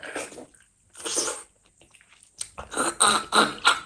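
Close-up wet eating sounds: a handful of curry-soaked rice and fish being sucked off the fingers and chewed. There are two short bursts, then a quick run of louder smacks and slurps in the last second and a half.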